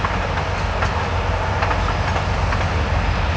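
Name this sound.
diesel locomotive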